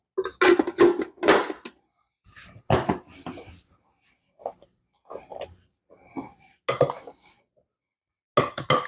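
Short, irregular knocks and scrapes of kitchenware: the plastic lid of an ice cream maker being set in place, then a wooden spatula scraping and tapping a mixing bowl as thick whipped cream mixture is worked out of it.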